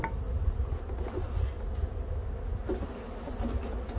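Honeybee swarm buzzing steadily, with a couple of light knocks.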